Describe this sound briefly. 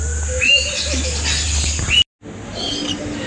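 Aviary parrots and parakeets calling: scattered short chirps, whistles and squawks that rise and fall in pitch.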